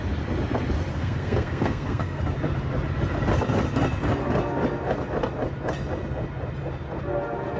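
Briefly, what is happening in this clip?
Metra commuter train of bilevel gallery cars rolling past: wheels clicking over rail joints over a steady low drone, fading as the train pulls away.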